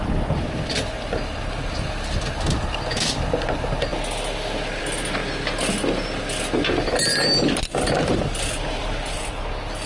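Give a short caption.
Steel rigging chains clinking and rattling in irregular bursts as they are handled and hooked to a lifting block, over a heavy tow truck's engine running steadily.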